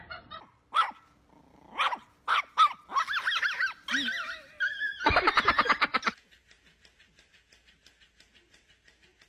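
A dog barking and yipping in a run of short, high calls that bend up and down in pitch, stopping about six seconds in. Faint quick ticking, about four a second, follows.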